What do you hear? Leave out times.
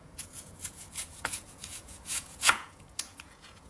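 Chef's knife slicing through a whole onion onto a wooden cutting board, crisp cuts in irregular clusters.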